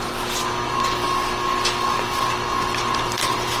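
Steady hum of running boiler-room machinery, holding a few constant tones, with a few light clicks and crinkles as fibreglass pipe insulation is handled.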